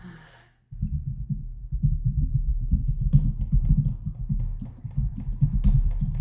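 Computer keyboard being typed on: a quick, continuous run of keystrokes from about half a second in until shortly before the end, as a sentence is typed.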